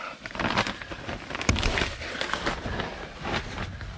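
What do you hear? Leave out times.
Plastic vapor-barrier sheeting crinkling and crackling under a person crawling across it.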